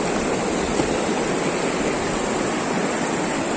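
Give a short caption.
Shallow rocky river rushing steadily over stones.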